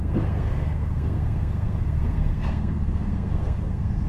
Kos, Greece, at sea - Kos, Greece, at sea level
17 April